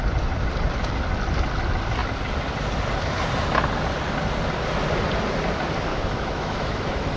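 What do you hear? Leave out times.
Steady low rumble of a small fishing boat at sea.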